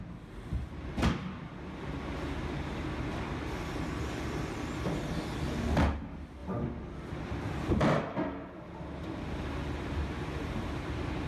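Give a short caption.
Excavator-mounted VTN hydraulic scrap shear crushing and cutting a large steel pipe.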